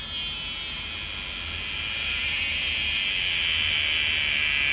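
Cicada buzzing: a steady, high-pitched buzz that slowly grows louder.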